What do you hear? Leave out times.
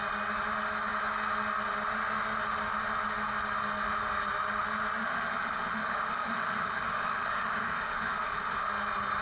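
Quadcopter's brushless motors and propellers whining steadily, heard close up from a camera on the frame.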